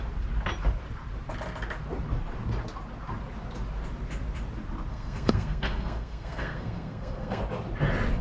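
Sailboat cabin underway in a lumpy sea: a steady low rumble of the hull moving through the water, with scattered knocks and rattles of loose gear and fittings as the boat rolls.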